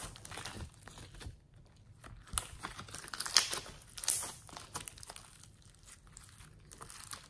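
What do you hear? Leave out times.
Yellow floam, slime packed with tiny foam beads, crunching and crackling as fingers squeeze and pull it, in quick repeated bursts.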